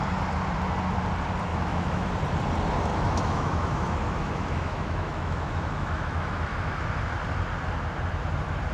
Anykščiai, Lithuania, noisy crossroads
traffic in crossroad at the bus station
Utenos apskritis, Lietuva, 1 August